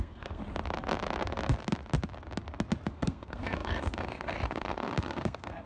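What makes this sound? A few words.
fireworks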